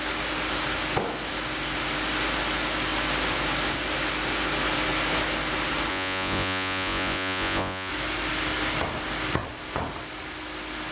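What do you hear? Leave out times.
Sawmill band-saw headrig and log carriage running with a steady hum.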